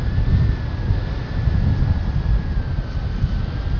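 Airflow buffeting the camera microphone on a tandem paraglider in flight: a steady, gusty low rumble, with a faint steady high tone running under it.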